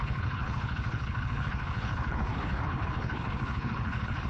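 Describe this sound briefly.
Archive AM60 125cc café racer's single-cylinder engine idling steadily.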